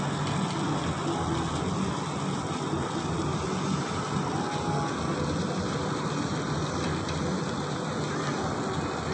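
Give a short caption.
Steady city ambience: an unbroken hum of distant traffic and activity, with no distinct events.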